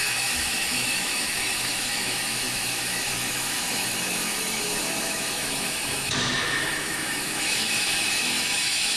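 Steel spring-loaded safety-lock pawl on an air-raised ATV lift table riding over the lock teeth as the table rises, with one sharp metallic clack about six and a half seconds in as it catches a tooth. A steady hiss runs underneath and grows brighter near the end.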